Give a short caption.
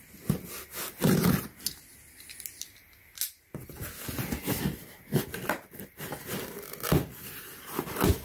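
A taped cardboard shipping box being handled and opened.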